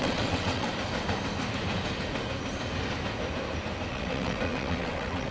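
Freight train passing at speed close by, a steady loud rumble of wheels on rail that eases slightly toward the end.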